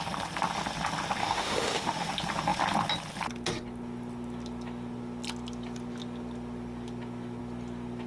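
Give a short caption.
A pot of seaweed soup boiling hard.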